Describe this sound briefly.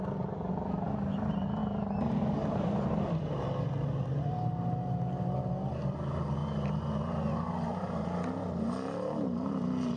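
Race truck's engine running hard under load.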